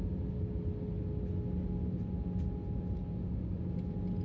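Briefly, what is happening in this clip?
Steady cabin noise of an Airbus A320-family jet in descent: a low rumble of engines and airflow with a steady engine hum.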